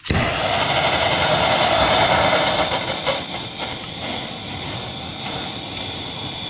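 Plumber's gas soldering blowtorch lit with a sharp click about a third of half a second in, then its flame hissing steadily as it heats a copper reducer for soldering; the hiss eases down a little about two and a half seconds in.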